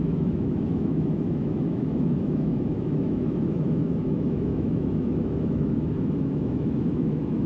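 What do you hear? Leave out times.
Steady cabin drone of an Airbus A319-111 in flight, a low rushing mix of CFM56 engine noise and airflow heard from a window seat.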